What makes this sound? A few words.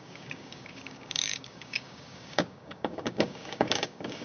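ratchet wrench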